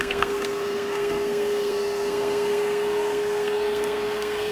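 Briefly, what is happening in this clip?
Milwaukee M12 Fuel brushless wet/dry vacuum running steadily as its hose nozzle sucks up sawdust and small stones from a doormat: a rush of air with a motor whine that creeps slightly higher in pitch.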